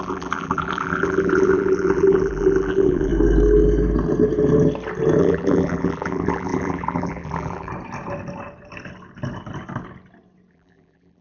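Tap water being poured from a stainless steel jug into a volcano lamp's water tank: a steady pour that fills the tank almost to the top, then cuts off suddenly about nine and a half seconds in.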